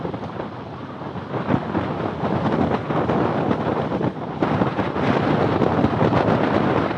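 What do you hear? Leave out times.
Wind buffeting the microphone of a camera riding in a boat towed on its trailer.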